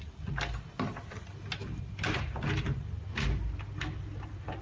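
A sliding window being handled and shut: scattered knocks and clicks of the frame, the loudest about two and three and a half seconds in, over a low rumble of handling.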